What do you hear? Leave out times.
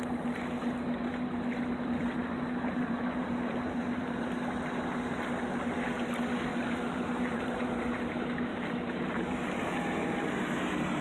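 A boat's motor running steadily over wind and water noise.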